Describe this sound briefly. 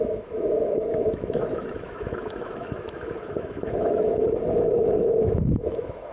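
Muffled underwater noise picked up by a camera in a waterproof housing during a freedive: water rushing around the housing.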